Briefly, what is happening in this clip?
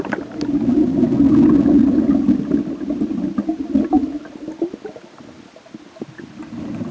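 Scuba exhaust bubbles heard underwater: two long, low, rumbling exhalations bubbling past the camera.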